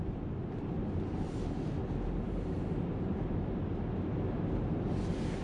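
Road and engine noise of a car driving, heard from inside the cabin: a steady low rumble, with brief hissing swells about one and a half, two and a half and five and a half seconds in.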